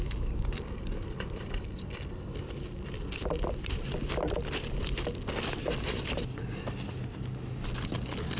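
Footsteps crunching over loose river cobbles, stones clacking sharply underfoot, busiest and loudest around the middle. A steady low rumble runs underneath.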